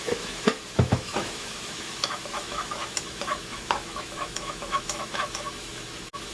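Baby clam meat and shallots sizzling in a nonstick frying pan while chopsticks stir them, tapping and scraping the pan in many quick clicks. A few louder knocks come about half a second in.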